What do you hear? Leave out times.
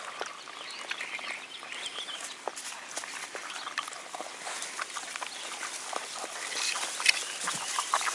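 Wolf pups licking and lapping frozen yogurt from a paper cup: a steady run of quick, wet clicking licks.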